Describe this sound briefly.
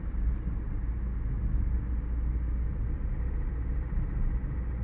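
Steady low rumble of a vehicle driving along a paved road: engine, tyre and wind noise.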